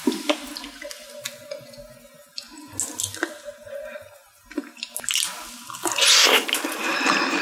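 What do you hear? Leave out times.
Grapefruit soda poured into a glass.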